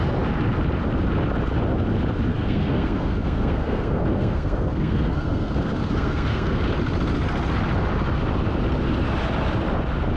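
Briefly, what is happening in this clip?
Motorcycle running at speed, its engine drone mixed with a steady rush of wind over the microphone.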